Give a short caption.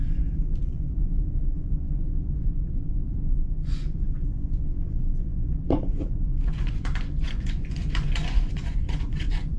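Steady low engine rumble.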